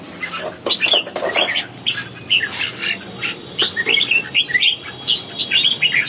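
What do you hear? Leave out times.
Caged red-whiskered bulbuls singing, a steady stream of short, quick, gliding chirps and warbled phrases from several birds at once.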